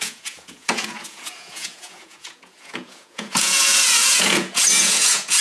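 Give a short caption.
Knocks and taps as insulation boards are handled and set against the wall.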